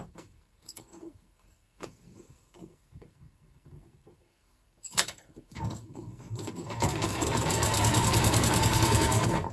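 Electric sewing machine stitching a seam, running steadily with a fast, even stitch rhythm for about three seconds before stopping near the end. Light clicks of handling come before it starts.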